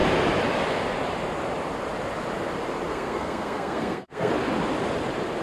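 Ocean surf breaking and washing up around the shallows, with wind on the microphone. The sound cuts out for an instant about two-thirds of the way through.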